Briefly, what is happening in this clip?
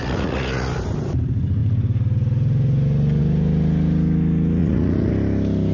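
Pit bike engine running under way, its pitch rising and falling as the rider revs through the gears, heard close from the rider's helmet.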